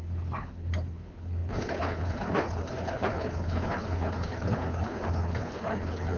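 Steel anchor chain clattering as it is pulled out of the boat's locker and across a concrete dock: a few separate clinks at first, then a continuous rattle of links from about one and a half seconds in. A steady low hum runs underneath.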